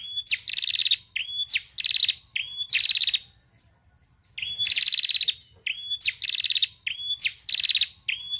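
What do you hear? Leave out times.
Female tailorbird (prenjak) calling.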